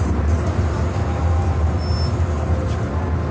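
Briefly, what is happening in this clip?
Cabin running noise of an MTR M-Train electric multiple unit under way: a steady, loud low rumble, with a few faint brief high tones coming and going.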